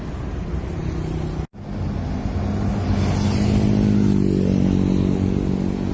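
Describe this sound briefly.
Heavy diesel trucks passing on a busy road, with tyre and traffic noise.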